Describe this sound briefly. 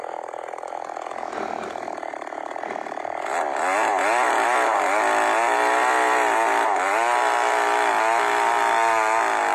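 Two-stroke chainsaw ripping a log lengthwise, its engine pitch wavering up and down as the chain bites and frees in the long cut.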